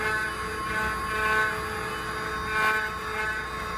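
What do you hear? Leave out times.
Eight-head 4th-axis CNC wood router carving wooden columns.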